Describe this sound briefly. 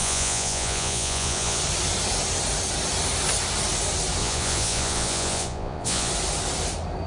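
Compressed-air paint spray gun hissing steadily as paint is sprayed onto a car bumper. The hiss cuts off briefly several times as the trigger is released between passes, over a steady low rumble that continues throughout.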